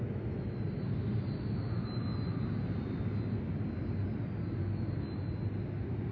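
Steady low rumble of a car heard from inside the cabin: engine and running noise with no breaks or sudden sounds.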